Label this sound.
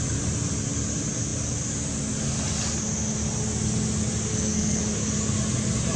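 engine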